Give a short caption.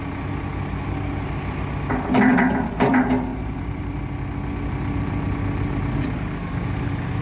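Cat 430F backhoe loader's four-cylinder diesel engine running steadily.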